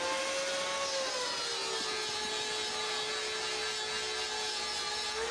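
A handheld electric buffer polishing a stainless steel bumper. Its motor whine drops in pitch about one and a half seconds in, as the pad is pressed onto the tube, and rises back near the end, over the rubbing hiss of the pad on the metal.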